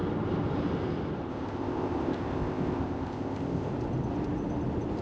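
Steady road noise inside a Toyota RAV4's cabin while it is driven down a highway: an even rush of tyre and engine noise with no change in pitch or level.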